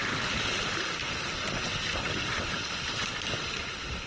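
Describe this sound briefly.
Sea waves washing against shore rocks, with wind buffeting the microphone.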